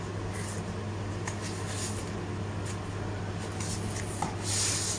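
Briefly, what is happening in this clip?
Paper menus rustling as they are handled and their pages flipped, in several short bursts, with a couple of light knocks against the desk. A steady low hum runs underneath.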